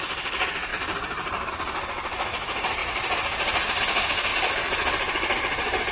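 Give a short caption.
LNER A3 Pacific steam locomotive 60103 Flying Scotsman, a three-cylinder 4-6-2, hauling its train of coaches past at speed.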